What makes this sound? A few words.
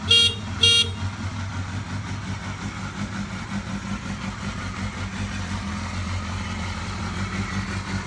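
motorcycle engine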